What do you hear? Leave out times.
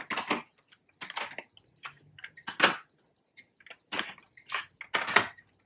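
Plastic Game Boy cartridges clicking and clacking against each other and a clear plastic holder as they are handled and stacked, in an irregular run of sharp clicks.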